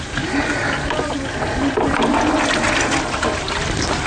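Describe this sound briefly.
Indistinct voices from a television news broadcast in a small room.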